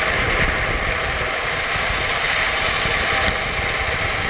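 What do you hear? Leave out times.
Steady rush of wind and road noise from a small vehicle rolling fast down an asphalt road, with wheels rumbling on the tarmac and wind buffeting the microphone mounted on the vehicle.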